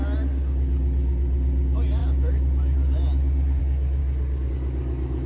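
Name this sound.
car engine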